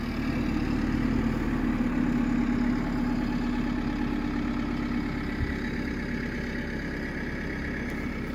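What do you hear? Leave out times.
A diesel engine idling steadily.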